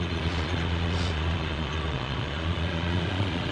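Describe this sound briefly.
Sludge vacuum truck's engine running steadily, heard from inside the cab while driving.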